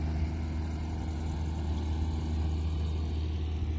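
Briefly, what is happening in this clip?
Caterpillar hydraulic excavator's diesel engine running steadily at close range, with a strong low hum. A few sharp knocks cut through it.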